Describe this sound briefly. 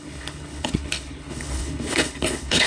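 Metal spoon scraping and knocking against a ceramic plate as a soft filling is spread over a nori sheet. Scattered clicks.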